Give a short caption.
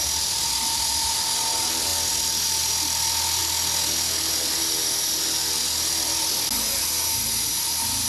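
Blade CP Pro electric RC helicopter hovering: a steady, high-pitched whine from its motors and spinning rotors.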